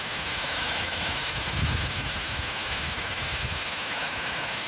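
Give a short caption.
Fine water mist spraying steadily from a watering nozzle, a continuous hiss.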